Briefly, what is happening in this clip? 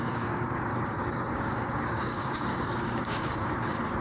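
Steady high-pitched chorus of insects droning without a break, over a low, even background rumble.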